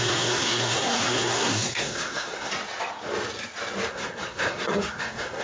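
A steady low hum that stops about one and a half seconds in, then faint scraping and light clicks of hand work on large wall tiles and their levelling clips.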